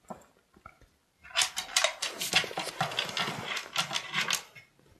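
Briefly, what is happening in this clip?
Cat pawing and scrabbling at a wooden treat puzzle box: a few faint ticks.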